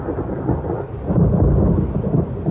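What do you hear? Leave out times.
Thunder rolling through a storm.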